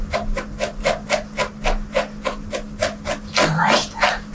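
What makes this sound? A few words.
dog brush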